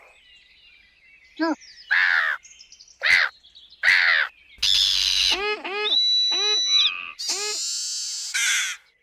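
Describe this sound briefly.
Assorted bird calls in separate bursts with quiet gaps: a high chirp early.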